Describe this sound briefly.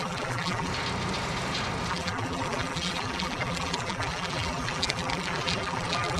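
John Deere 892D-L excavator's diesel engine and a placer gold wash plant running together in a steady, unbroken machinery din with a constant hum.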